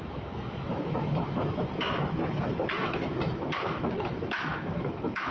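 Kobelco crawler excavator travelling on its steel tracks: the diesel engine runs under a rough clatter of the track chain, with a harsh rasping burst about once a second.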